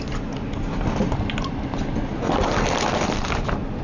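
Crunching of a puffed corn snack stick being eaten, with scattered crackles and a louder burst of crunching about two and a half seconds in.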